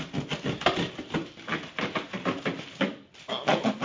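Plastic wrapping crinkling and cardboard being pulled and torn by hand as a parcel is opened: a dense, irregular run of crackles, with a short lull about three seconds in.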